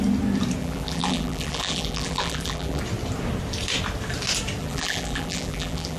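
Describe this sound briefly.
Siberian husky chewing a piece of raw meat on the bone: irregular wet crunches and cracks of the bone between its teeth, several in quick succession.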